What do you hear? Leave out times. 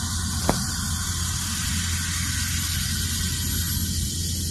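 Kingtech model jet turbine of a radio-controlled Viperjet, heard as a faint distant hiss over a low rumble.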